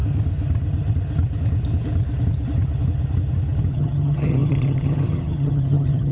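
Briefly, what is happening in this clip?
Harley-Davidson Sportster Iron 883's air-cooled V-twin, fitted with an open air filter, running at low road speed under the rider, a steady rapid pulsing rumble.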